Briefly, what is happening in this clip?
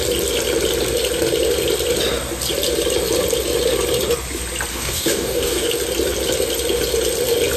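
Cold water running from a bathroom sink tap while hands cup it and splash the face.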